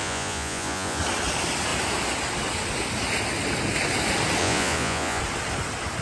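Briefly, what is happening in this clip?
Small waves washing and breaking onto a sandy beach, with wind buffeting the microphone.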